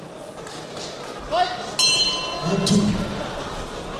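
A boxing ring bell sounds once for just under a second, signalling the start of a round. Voices can be heard around it.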